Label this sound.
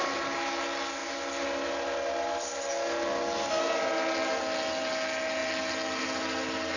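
train horn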